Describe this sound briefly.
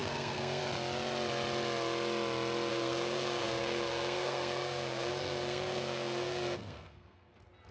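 Small-block V8 of a modified pulling tractor at full throttle under load.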